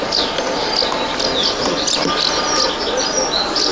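Small birds chirping outdoors: short, high calls, many dipping in pitch, several a second and overlapping. A single sharp click about two seconds in.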